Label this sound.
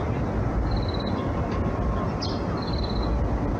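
chirps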